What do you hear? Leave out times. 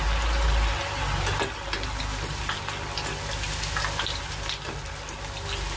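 Cabbage Manchurian batter pieces sizzling as they deep-fry in hot oil, a steady hiss with scattered small pops and clicks.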